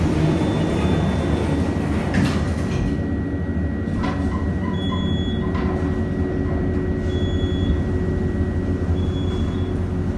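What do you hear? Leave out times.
Elevator car travelling: a steady low rumble and hum from the moving car.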